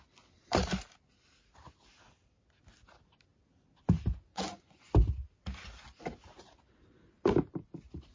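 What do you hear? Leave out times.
Nike Downshifter 10 sneakers and their cardboard shoe box being handled: a string of separate soft thuds and knocks as the shoes and box are picked up and set down.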